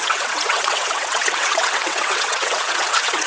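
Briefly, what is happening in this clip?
Shallow stream water running and bubbling over stones at the edge of shelf ice, a steady, even babble.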